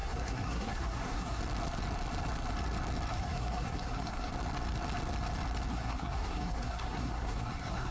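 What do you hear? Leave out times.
Steady road noise from a moving vehicle: engine drone and heavy wind rumble with a steady mid-pitched hum, unchanging in level.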